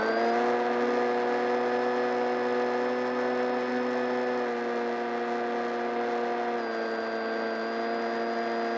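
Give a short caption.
Electric motor and propeller of a Fowl Flyer RC plane, picked up by a camera riding on the plane, running with a steady whine whose pitch follows the throttle.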